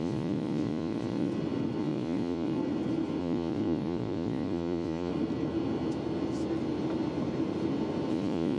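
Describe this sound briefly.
A Boeing 737-800's CFM56-7B turbofan engines running at climb power shortly after takeoff, heard inside the cabin. It is a steady, unbroken engine noise with a strong low hum.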